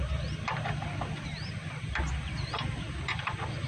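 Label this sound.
wrench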